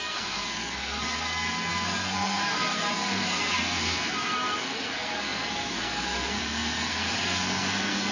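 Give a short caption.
Volvo L60F wheel loader's diesel engine working, its note rising and falling over and over as it drives and shuttles back and forth, with its reversing alarm beeping now and then.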